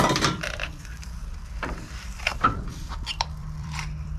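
Scattered light metallic clicks and scrapes of a hand tool working inside an outboard's water pump housing held in a bench vise, pushing the spun metal cup insert back into place. There are about eight sharp taps over a low steady hum.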